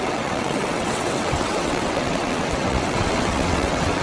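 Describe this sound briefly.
Small sea waves washing and lapping in shallow water at the shoreline, a steady wash of surf.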